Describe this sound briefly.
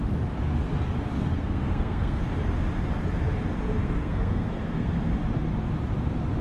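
Long metro-station escalator running, heard from its steps while riding up: a steady low rumble and hum of the step drive.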